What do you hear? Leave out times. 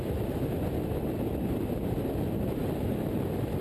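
Honda S2000 four-cylinder engine of a Westfield clubman car at racing speed, heard from its open cockpit: the engine note rises and falls with throttle and gear changes through corners, over a steady rush of wind and road noise.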